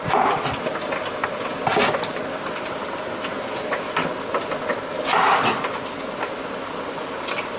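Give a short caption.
Knife cutting raw potatoes into steak fries on a cutting board: a few sharp chops at uneven intervals, over the steady bubbling of a batch of fries in a deep fryer.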